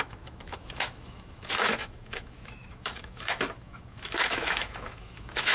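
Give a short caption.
Paper rustling and crinkling in short spells as folded paper notes are handled and opened, with scattered small crackles in between.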